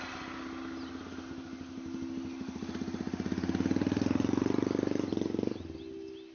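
Motorcycle engine running as the bike rides up a dirt trail and passes close by, growing louder to a peak about four to five seconds in, then fading away.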